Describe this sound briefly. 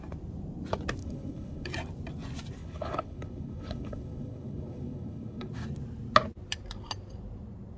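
Pancakes sizzling in a hot non-stick pan as saffron syrup is spooned over them.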